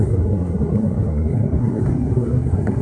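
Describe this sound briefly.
Cabin noise of a Bombardier Q400 turboprop airliner on approach: the steady low drone of its Pratt & Whitney PW150A engines and six-bladed propellers, mixed with a rumble of rushing air.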